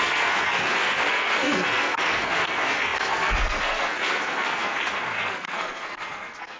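Audience applauding, a dense patter of many hands clapping that fades out over the last couple of seconds and then stops.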